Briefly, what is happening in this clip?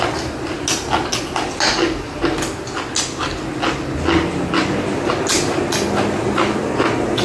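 A person chewing raw vegetables and spicy long-bean salad close to the microphone.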